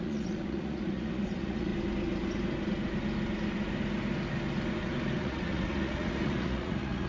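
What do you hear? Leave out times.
Tractor engine running steadily while its front loader carries a bundle of split firewood.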